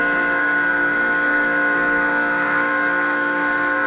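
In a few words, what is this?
power tool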